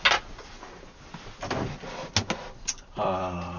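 Knocks and clicks of feet and handling on the wooden floor of a small catamaran's cabin, a few of them sharp. Near the end there is a short low hum.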